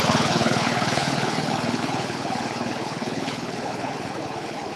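A motor vehicle's engine running and fading steadily away.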